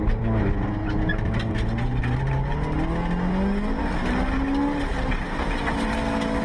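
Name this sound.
rally car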